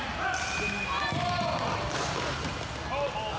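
Several people talking at once in a large gym hall, with a single low thud about a second in.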